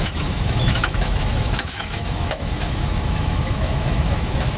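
Steady low rumble of street-stall background, with scattered light clicks and taps, some from a steel spoon on the plate near the end.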